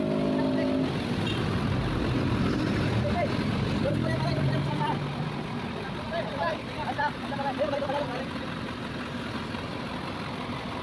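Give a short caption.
Road traffic passing close by.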